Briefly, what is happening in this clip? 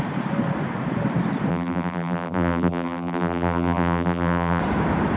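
Outdoor ambience.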